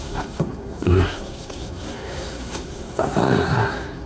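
Plastic-gloved hands rubbing dry rub seasoning into a raw pork shoulder: wet rubbing and glove rustling in two short spells, about half a second in and again near the end, with a few faint clicks before the first.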